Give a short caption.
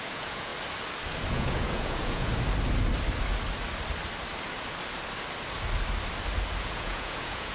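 Steady heavy rain falling, with several rolls of thunder.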